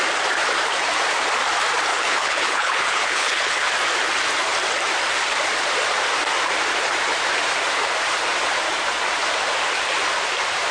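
Steady rushing of a river flowing past, with a single sharp click about two and a half seconds in.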